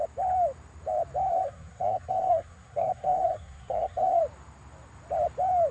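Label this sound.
dove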